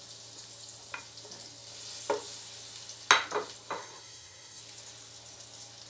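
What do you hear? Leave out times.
Chopped garlic sizzling as it sautés in melted butter in an aluminium pot. A wooden spoon knocks and scrapes against the pot and plate many times at irregular moments as the garlic is scraped in and stirred.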